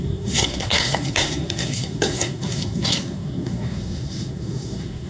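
Tarot cards handled and slid on a cloth-covered table: a few sharp taps and rustles about a second in, then quieter card scrapes.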